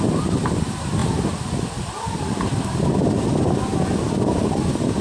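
Indistinct chatter of a crowd of visitors talking all at once, with no single voice standing out.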